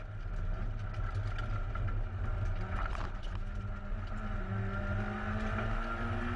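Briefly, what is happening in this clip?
Peugeot 106 1600 rally car at full speed, heard from inside the cabin: the engine revs rise and drop again and again as it is driven through the gears, over a loud, heavy road and drivetrain rumble. Occasional sharp clicks and rattles are heard above it.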